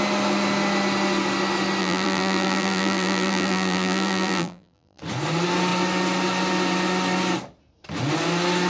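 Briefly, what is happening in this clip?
Electric countertop blender running, blending a liquid mix of oil, milk, cocoa and sugar into chocolate sauce.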